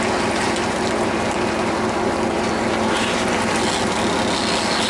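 A fishing boat's engine running steadily, with a low hum under a wash of sea and wind noise.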